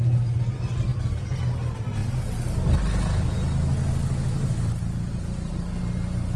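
Karosa B961 articulated city bus's diesel engine running, heard from inside the passenger cabin as a steady low drone, with a brief rush of noise about two and a half seconds in.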